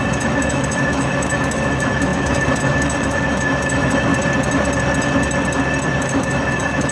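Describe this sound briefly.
Key seat miller attachment milling an internal keyway in a mild-steel blind bore in a single pass: a steady mechanical running and cutting sound with a constant high whine.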